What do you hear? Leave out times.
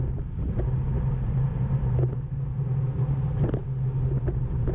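Steady wind and road rush of a bicycle at racing speed, with a constant low hum.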